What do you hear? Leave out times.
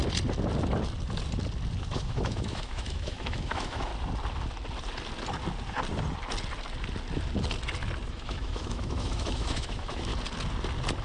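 Wind buffeting the microphone while a mountain bike rolls down a dry dirt trail, with the knocks and rattles of the bike jolting over bumps and ruts throughout.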